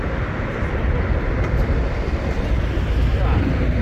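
City street ambience: a steady rumble of road traffic, with indistinct voices in the background.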